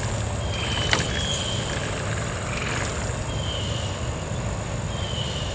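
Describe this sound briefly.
Steady low outdoor rumble, like distant traffic, under a thin steady high tone.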